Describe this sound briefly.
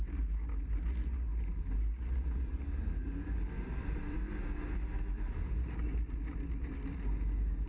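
ATV engine running under way, heard up close from the riding quad, its pitch rising and falling gently with the throttle over a steady rumble.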